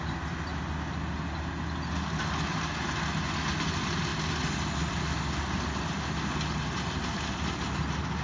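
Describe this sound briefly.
Kaset Phattana rice combine harvester with a Hino 195 turbo diesel engine, running steadily while it harvests.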